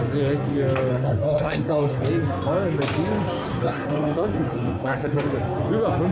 berlin, ohlauer straße: vor club - the city, the country & me: deodorant loather
drunken guy explains his deodorant philosophy
the city, the country & me: june 27, 2010
Berlin, Germany, 27 June 2010